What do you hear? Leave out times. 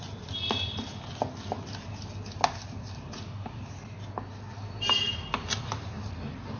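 Wooden spatula stirring runny cake batter in a plastic bowl, with scattered light taps and scrapes against the bowl's sides.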